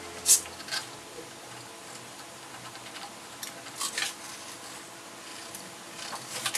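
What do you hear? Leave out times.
A hand carving chisel slicing and scraping into basswood: a string of short, irregular scratches and clicks as the blade pares off small chips.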